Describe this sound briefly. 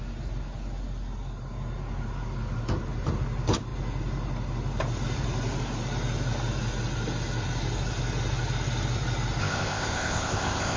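Chevrolet K10 pickup's engine idling steadily.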